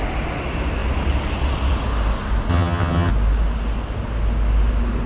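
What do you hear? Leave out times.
Steady city road traffic running alongside, a low rumble of engines and tyres.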